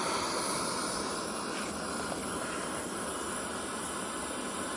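Extremus gas canister camping stove burner running steadily under a pot of water that is almost boiling: an even rushing hiss.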